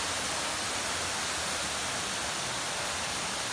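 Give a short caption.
Fountain water pouring over the rim of a large round basin and splashing into the pool, with bubbler jets; a steady, even rushing hiss.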